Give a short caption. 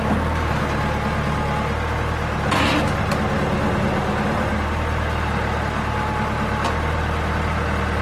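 Case IH MX100C tractor's diesel engine idling steadily.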